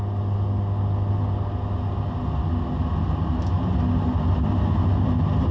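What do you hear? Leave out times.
Locomotive DC traction motor (one of six rated at 900 kW) at standstill with a steady electrical hum.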